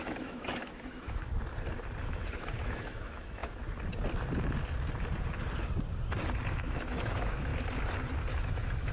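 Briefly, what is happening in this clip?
Mountain bike descending a rocky trail: the tyres running over stones and the bike rattling, with many sharp knocks.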